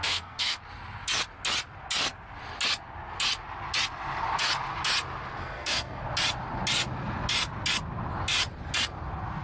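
Aerosol spray-paint can hissing in short bursts, about two a second.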